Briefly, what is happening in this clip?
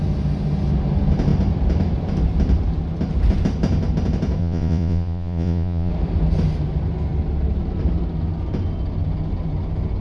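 Scania L94UB Solar bus on the move, heard from inside the saloon: its nine-litre five-cylinder diesel runs under load with the engine note rising and falling, over road noise and frequent small knocks and rattles from the bodywork and fittings.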